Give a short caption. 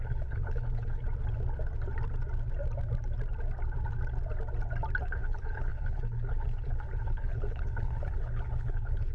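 Steady, muffled underwater rumble picked up by a GoPro Hero 3 Black inside its waterproof housing, with water moving past it, and a faint steady drone over it the whole time.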